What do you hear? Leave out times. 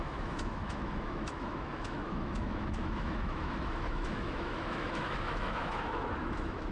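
Road traffic: several cars pass one after another, swelling and fading.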